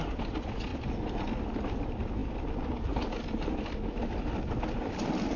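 Forme electric mountain bike ridden down a rough trail: a steady rumble of tyres and wind, with the bike rattling in many small knocks and clicks.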